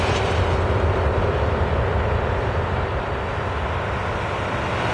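Jet noise from a Boeing E-6B Mercury's four CFM56 turbofans during the landing rollout, the engines spooled up in reverse thrust to slow the aircraft: a loud, steady, deep rumble that eases slightly near the end.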